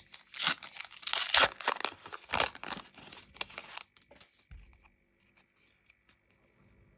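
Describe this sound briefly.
A trading-card booster pack wrapper is torn open and crinkled by hand.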